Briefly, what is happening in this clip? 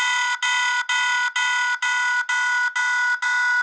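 Recorded railroad crossing bell ringing through a small horn speaker, fed from an Adafruit sound board by a homemade Snap Circuits amplifier circuit.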